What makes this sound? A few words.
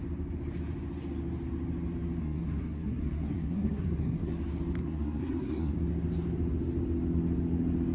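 vehicle engine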